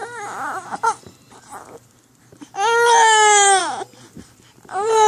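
Baby crying: a few short broken fussing sounds, then two long cries of a second or more each, the first trailing down in pitch at its end.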